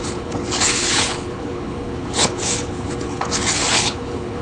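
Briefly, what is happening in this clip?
Pages of a softcover paperback book being turned by hand.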